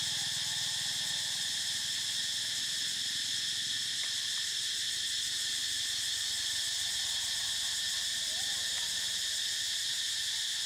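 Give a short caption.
Steady chorus of insects, such as cicadas or crickets: a constant high-pitched drone made of several layered tones that does not change.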